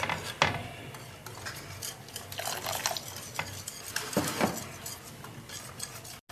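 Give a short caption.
Wire whisk beating a thin semolina and gram-flour batter in a bowl, its wires clicking and scraping irregularly against the bowl's side.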